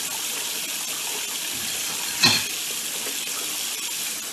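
Kitchen tap running steadily into the sink during washing up, with one sharp knock of a dish or utensil about two and a half seconds in.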